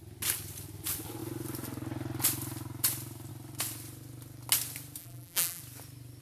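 Machete strokes slashing through weeds and brush: about nine sharp swishing cuts, roughly one a second. Underneath, a low engine hum runs steadily and swells briefly between about one and three and a half seconds in.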